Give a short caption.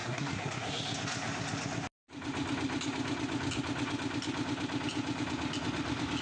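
Portable concrete mixer running steadily with a fast, even chugging pulse as its drum turns.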